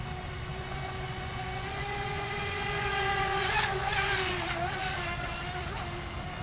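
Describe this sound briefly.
Brushless electric motor of a radio-controlled vehicle skimming across shallow floodwater.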